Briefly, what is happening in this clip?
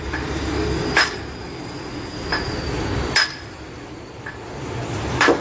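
Hand hammer striking the CV joint on a vehicle drive axle shaft to knock the joint off.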